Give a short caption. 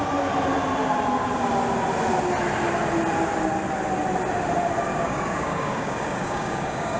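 Subway train running through a tunnel and slowing into a station: a steady rumble of wheels on rail with a motor whine of several tones that falls in pitch as the train brakes.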